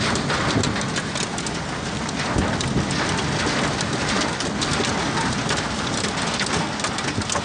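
Heavy rain falling steadily, with many sharp drop hits close by.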